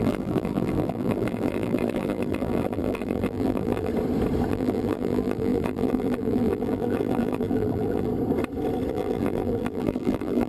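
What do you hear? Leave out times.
Wind rushing over the camera microphone and a tandem hang glider's base-bar wheels rolling and rattling over runway pavement after touchdown.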